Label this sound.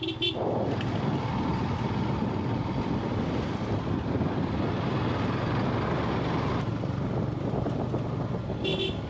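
motorcycle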